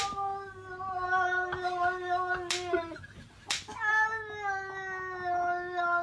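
A cat yowling in two long, drawn-out calls, each held at a near-steady pitch that sags slightly toward its end. The first stops about three seconds in and the next starts about a second later. A few sharp clicks fall around the break between the calls.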